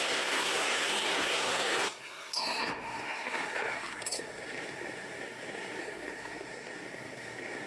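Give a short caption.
Gas roofing torch heating torch-on bitumen felt.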